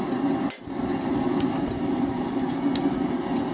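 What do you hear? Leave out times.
A hand hammer strikes a handled fullering tool held on the hot steel blank on the anvil, driving a groove.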